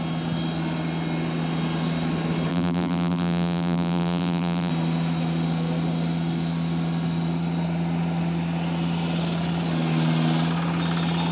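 Tractor's diesel engine running steadily in thick paddy mud, a continuous low hum that swells briefly about nine and a half seconds in.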